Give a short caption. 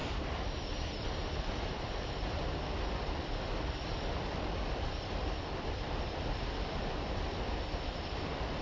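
Honda CG Titan 150's single-cylinder four-stroke engine running steadily at road speed, mixed with the rush of wind and road noise on an onboard microphone.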